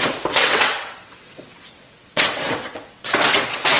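Brown paper grocery bag crinkling and rustling as it is handled, with plastic slime tubs shifting inside it, in three bursts with short pauses between.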